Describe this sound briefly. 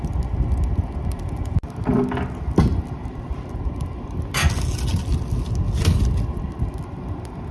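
Metal fire tool clanking and scraping inside a wood-burning stove's firebox as the burning logs are stoked, with a run of knocks and ringing clinks of metal on metal.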